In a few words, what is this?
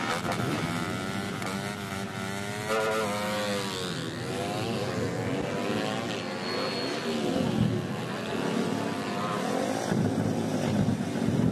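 motorcycle engine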